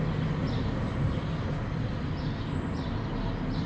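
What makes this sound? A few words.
ambient noise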